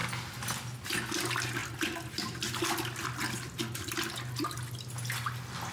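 Water sloshing and splashing in a toilet bowl as a cleaning tool is swished through it, in a run of quick, sharp splashes that start about half a second in and die away near the end.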